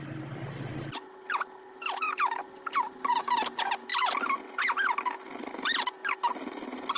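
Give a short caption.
A coin scratching the coating off paper scratch lottery tickets in quick runs of short, high squeaks with brief pauses between strokes.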